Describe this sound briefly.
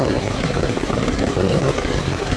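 Onboard sound of a radio-controlled model motor glider's propeller and motor running steadily at full power through the launch and climb, with wind rushing past the camera.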